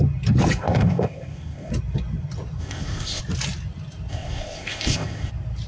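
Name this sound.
handling noise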